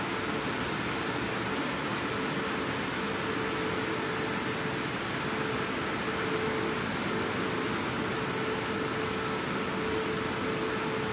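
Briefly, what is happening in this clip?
Christ automatic car wash gantry running: a loud, steady rush of machinery and water, with a mid-pitched hum that cuts in and out.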